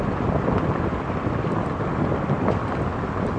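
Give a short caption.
Wind buffeting the microphone of a roof-mounted camera on a moving car, with steady road noise from the car underneath.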